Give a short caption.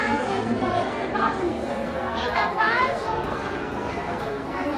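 Indistinct chatter of several voices, children's among them, in a large echoing hall.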